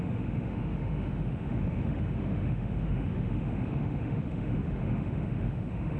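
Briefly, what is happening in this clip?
Steady cabin noise of an airliner descending on approach: jet engine and airflow rush heard from inside the cabin, even and unbroken, with a faint steady tone running through it.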